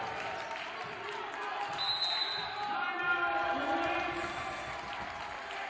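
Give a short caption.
Basketball game in a gym.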